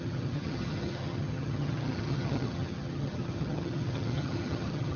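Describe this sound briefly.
A boat's engine running steadily.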